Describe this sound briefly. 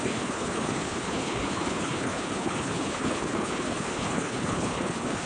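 White-water river rapids rushing over rocks: a loud, steady wash of water noise.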